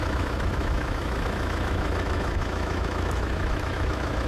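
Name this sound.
tractor engine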